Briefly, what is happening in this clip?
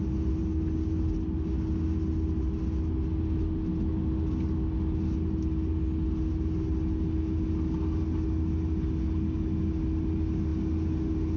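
Kubota SVL75-2 compact track loader's diesel engine running steadily under work, with a constant droning tone over the engine noise.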